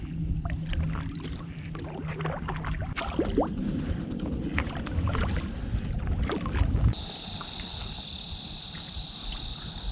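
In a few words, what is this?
cricket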